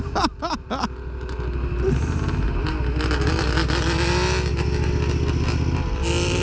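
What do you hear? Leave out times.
Motorcycle engines under acceleration, heard from onboard a riding bike.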